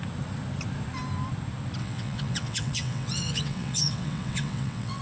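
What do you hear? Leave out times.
Young macaque squeaking.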